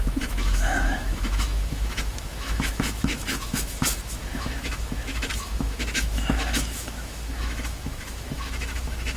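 Rembrandt soft pastel stick scratching across the picture's surface in many short, irregular strokes, laying in dark blue shadows, over a low steady hum.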